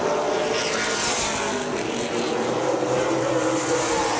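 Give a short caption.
A pack of super late model stock cars racing on an oval, their V8 engines running loud and continuous.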